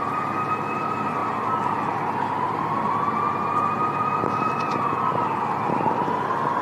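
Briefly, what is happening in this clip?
Emergency vehicle siren wailing.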